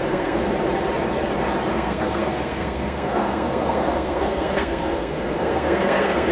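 Hand-held gas torch burning with a steady hiss as its flame is run along a hardened steel punch to temper it to blue, with a faint tick about four and a half seconds in.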